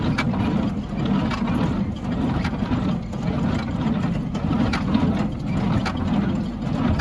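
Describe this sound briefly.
International Harvester 440 small square hay baler running under power, its plunger and drive clacking in a regular rhythm over the steady drone of the tractor engine driving it.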